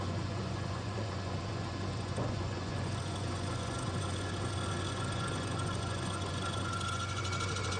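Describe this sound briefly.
Metal lathe running with a steady hum, its chuck spinning a brake caliper pin.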